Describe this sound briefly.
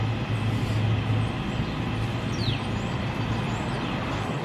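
Kinkisharyo P3010 light-rail car standing at the platform with its doors open, its onboard equipment running with a steady low hum. A few short faint high chirps come through over it.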